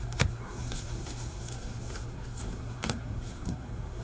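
A stack of 2015 Bowman Draft baseball cards being flipped through by hand, the cards sliding and clicking against each other, with sharper snaps about half a second in and about three seconds in. A steady low hum runs underneath.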